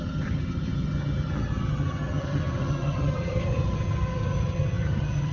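Twin 70mm electric ducted fans of an FMS A-10 model jet whining in flight overhead. The whine is steady, then drops in pitch about three seconds in as the jet passes.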